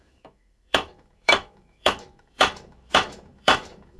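Hammer blows on a Reliant engine's aluminium cylinder head, which is seized to its steel studs: a light tap, then seven sharp strikes about two a second, growing slightly louder, to break the corroded seal.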